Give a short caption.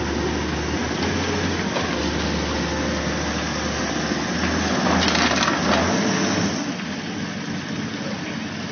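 Halla 130W wheeled excavator working while its bucket dumps a load of broken road concrete and earth into a steel tractor trolley.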